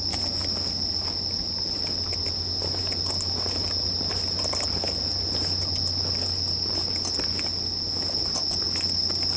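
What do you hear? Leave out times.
A steady, high-pitched insect chorus, crickets chirring in one unbroken note, over a low steady hum.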